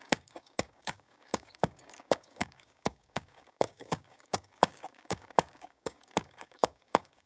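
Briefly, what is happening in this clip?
A horse walking on dirt.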